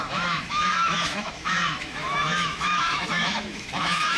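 Several white domestic geese honking over and over, two or three short nasal honks a second, overlapping one another.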